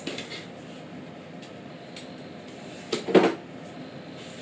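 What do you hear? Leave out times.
Cardboard packaging of a boxed desktop PC being opened by hand: a few short scrapes and knocks.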